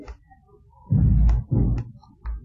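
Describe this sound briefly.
Light, irregular clicks of a stylus tapping and dragging on a writing tablet while words are handwritten, about seven in all.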